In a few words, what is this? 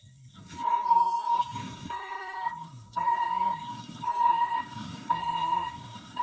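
level-crossing alarm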